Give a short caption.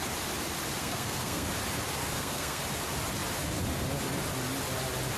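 Heavy rain pouring onto a concrete courtyard: a steady, dense hiss.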